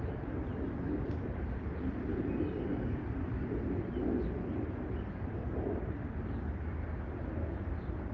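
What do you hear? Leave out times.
Outdoor ambience.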